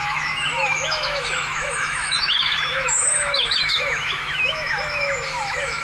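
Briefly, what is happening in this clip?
A dense chorus of many birds chirping and calling over one another.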